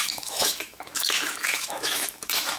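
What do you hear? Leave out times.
A person biting and chewing crispy fried chicken, the fried crust crunching and crackling in a steady run of crisp bites.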